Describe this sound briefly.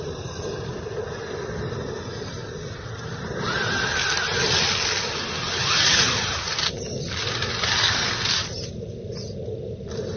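Electric drive motor and gears of a radio-controlled off-road truck running under throttle as it climbs through mud, its whine rising and falling with the throttle.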